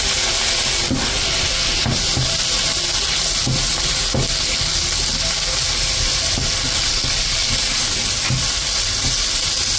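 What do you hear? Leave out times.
Tomato wedges sizzling in hot oil in a non-stick frying pan, just added to fried onion-and-spice masala. A wooden spatula stirring them knocks against the pan several times.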